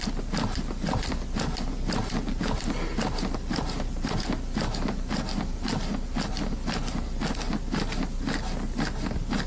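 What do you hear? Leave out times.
CPR training manikin clicking under rapid, steady chest compressions.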